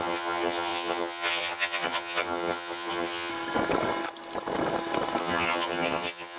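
Unboxing a new plastic wet/dry shop vac: the cardboard box rustles and scrapes, and the plastic drum and power head knock and click irregularly as they are lifted out and pulled apart.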